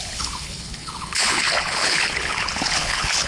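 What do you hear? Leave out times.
Wet cast net being hauled out of a pond: water sloshing and dripping off the mesh, with several sudden splashes.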